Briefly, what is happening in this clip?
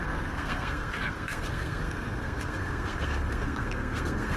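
Urban street ambience: steady traffic noise with scattered light clicks and taps.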